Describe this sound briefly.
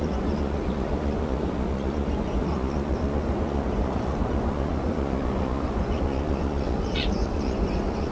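Container ship Manet's engine and propeller running under way, heard as a steady deep rapid throb that grows slightly louder as she passes.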